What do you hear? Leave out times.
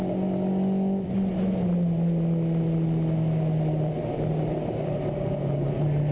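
Honda Civic EK4's 1.6-litre VTEC four-cylinder engine running hard at high revs, heard from inside the cabin.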